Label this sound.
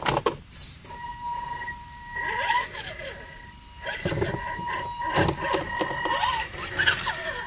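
RC car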